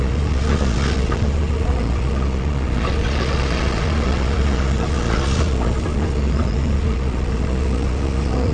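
Heavy diesel earthmoving machinery running steadily, a deep even engine rumble with a steady drone over it. Brief rushes of hiss rise over the engine about three times.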